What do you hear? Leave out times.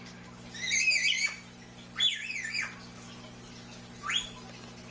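Indian ringneck parakeet chattering in short calls.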